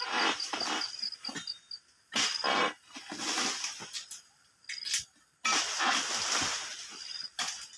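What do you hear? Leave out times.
Pole-mounted harvesting sickle cutting at an oil palm's fronds.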